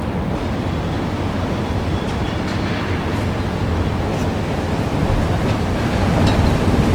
Sound effects > Natural elements and explosions
Storm Amy Gust in Urban Environment
A strong gust from Storm Amy blowing the bins over in the back court. ORTF, Line Audio CM4's.
field-recording, storm, storm-amy, urban, wind